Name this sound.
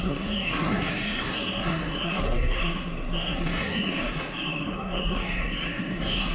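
animal call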